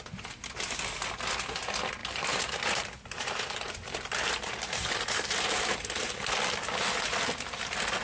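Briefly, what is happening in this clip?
Scattered knocks and scrapes of a spade working in stony soil.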